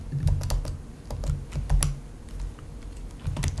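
Typing on a computer keyboard: an irregular series of light key clicks.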